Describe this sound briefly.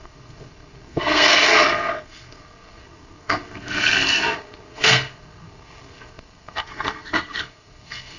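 Small hammer tapping a rivet on a bench vise's anvil.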